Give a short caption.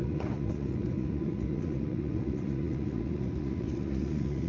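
Jet airliner's engines running at ground idle while it taxis, heard from inside the passenger cabin as a steady drone with a constant hum.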